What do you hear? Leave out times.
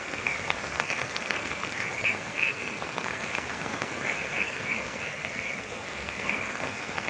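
Heavy rain falling as a steady, dense hiss.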